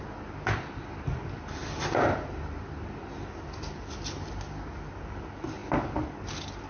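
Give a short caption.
A kitchen knife cutting tomatoes on a plastic cutting board: a handful of sharp knocks at irregular intervals.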